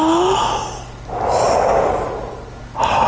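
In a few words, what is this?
breath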